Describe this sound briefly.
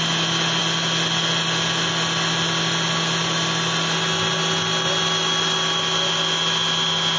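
Spindle of a 1310 CNC engraver, driven by an offset motor through a reduction belt, running with a steady whine while a small end mill cuts a brass plate.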